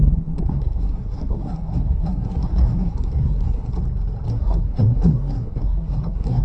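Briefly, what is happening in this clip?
Steady low drone of an electrofishing boat's machinery running.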